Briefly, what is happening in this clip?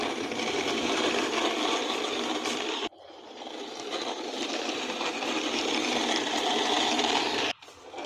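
Plastic wheels of a toy bus rolling along a rough concrete ledge, a steady gritty rolling rattle.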